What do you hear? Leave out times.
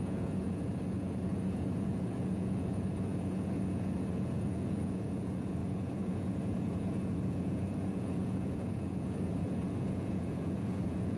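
Seaplane's propeller engine droning steadily in cruise, heard from inside the cabin as a loud, even low hum.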